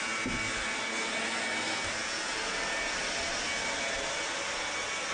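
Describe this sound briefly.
Vacuum cleaner running steadily: a dense rushing noise with a constant high whine.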